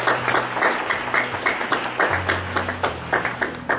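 A few people clapping their hands: sparse, separate claps several times a second, thinning out and stopping just before the end.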